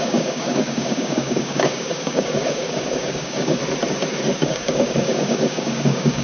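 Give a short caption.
Wax crayon writing in cursive on paper: a steady, uneven rubbing scratch as the strokes go.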